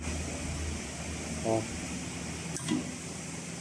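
A steady low machinery hum with no stitching rhythm, broken by a short spoken "oh" about one and a half seconds in and a light click near three seconds.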